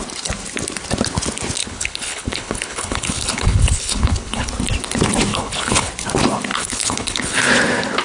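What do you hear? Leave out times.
Close-miked ASMR hand and mouth sounds: a dense run of small clicks and crackles, with a few soft low thumps.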